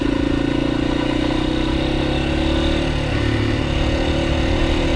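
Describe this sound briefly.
Yamaha XT250's single-cylinder four-stroke engine running steadily as the bike is ridden, its pitch shifting with the throttle.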